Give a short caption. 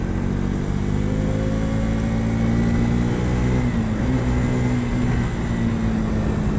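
KTM RC 200's single-cylinder four-stroke engine heard from the rider's seat while riding.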